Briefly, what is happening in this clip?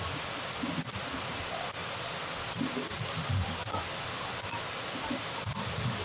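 Computer mouse clicking: about a dozen short, sharp clicks at irregular intervals, some in quick pairs, over faint room hiss.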